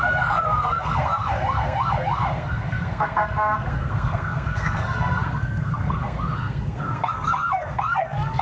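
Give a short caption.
Police sirens sounding in fast repeated yelp sweeps.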